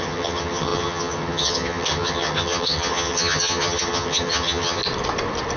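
Close-miked mouth sounds of chewing soft, fatty raw salmon belly: wet clicks and smacks coming thicker from about one and a half seconds in. Chopsticks give light taps as they pick at the plate.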